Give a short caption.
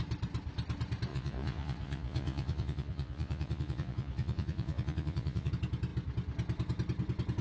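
A small engine running steadily with a fast, even chug.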